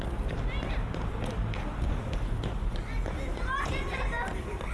Utena, Lithuania, kids playground
At kids playground. Recorded with sennheiser ambeo headset
Utenos apskritis, Lietuva, 28 April 2021